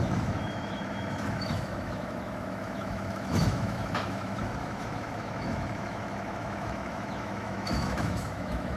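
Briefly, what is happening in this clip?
Mack LEU garbage truck with a Bridgeport Ranger automated side loader, its engine running steadily at low speed.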